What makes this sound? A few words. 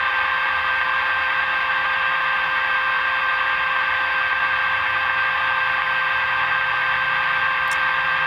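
radio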